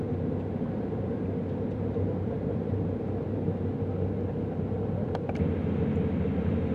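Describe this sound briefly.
Motorboat engine running steadily under way.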